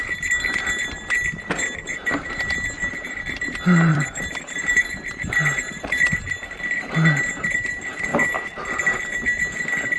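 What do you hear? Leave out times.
Mountain bike rattling and knocking over a rocky dirt trail.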